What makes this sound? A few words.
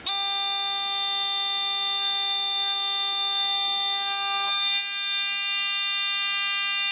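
buzzer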